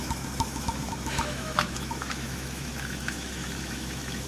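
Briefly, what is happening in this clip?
Sparkling water poured from plastic bottles into glasses, with scattered clicks and taps of bottles and glassware.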